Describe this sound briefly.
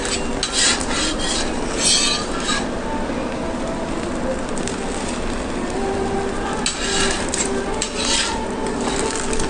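Egg and toast sizzling on a steel flat-top griddle, with metal tongs and a metal spatula scraping and clicking against the griddle again and again as the egg sheet is rolled around the sandwich.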